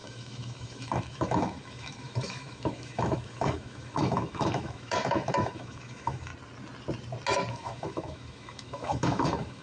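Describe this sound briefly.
Wooden spoon stirring and scraping a meat sauce with spaghetti in a nonstick frying pan.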